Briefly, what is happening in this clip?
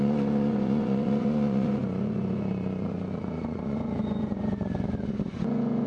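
Royal Enfield Continental GT 650's 648 cc parallel-twin running through an aftermarket Diablo full exhaust while riding.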